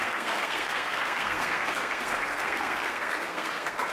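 Audience applauding: many people clapping together steadily, easing off slightly near the end.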